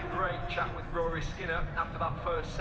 Silverstone Circuit, Towcester, UK - british motorcycle grand prix 2022 ... moto two ...
british motorcycle grand prix 2022 ... moto two free practice two ... zoom h4n pro integral mics ... on mini tripod ...
England, UK, 5 August 2022